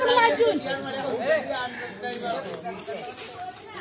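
Several voices chattering and talking over one another, loudest in the first second.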